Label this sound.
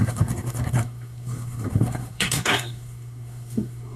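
rubbing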